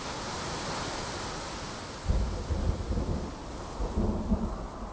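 Thunder rumbling over a steady hiss, with a deep rumble starting about two seconds in and a shorter one near four seconds.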